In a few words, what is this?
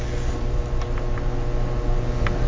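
breathing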